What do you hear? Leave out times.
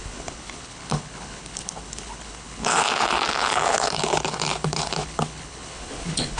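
Silicone spatula folding meringue through cocoa sponge batter in a glass bowl: soft, wet squishing and scraping strokes.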